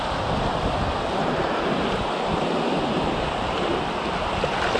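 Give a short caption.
Fast mountain river rushing over a stony bed and through rapids: a steady, even rush of water.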